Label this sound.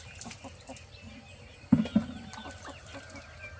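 chicken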